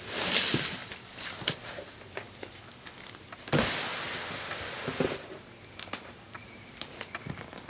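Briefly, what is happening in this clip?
White packing paper rustling and crinkling as it is pulled out of a cardboard box, in a run of short rustles.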